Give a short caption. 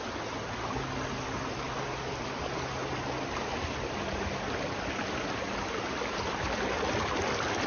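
Forest stream flowing over rocks.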